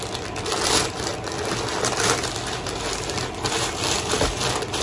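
Plastic packaging crinkling and rustling as it is handled and opened, with several louder crackles scattered through.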